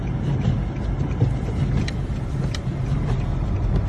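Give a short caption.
A snow-clearing vehicle's engine runs steadily, heard from inside its cab as an even low hum.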